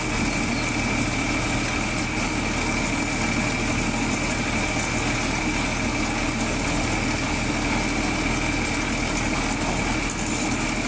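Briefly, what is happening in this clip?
Tractor-driven corn thresher shelling corn, with the tractor's diesel engine running at a steady speed.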